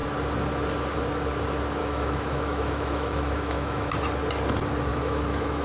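Steady background hum and hiss, with a few light clicks and one sharper click about three and a half seconds in, from spice containers and a spoon tapping the steel jar as spices are spooned in.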